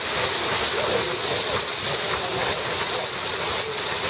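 Heavy rain mixed with small hail falling steadily: a dense, even hiss of countless tiny impacts on car bodywork and pavement.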